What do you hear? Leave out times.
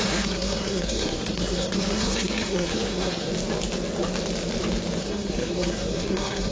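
Meat sizzling and crackling in a frying pan.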